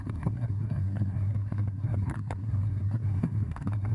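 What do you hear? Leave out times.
Heavy wind rumble on a camera microphone riding a mountain bike at speed, with constant small rattles and knocks from the bumpy dirt trail.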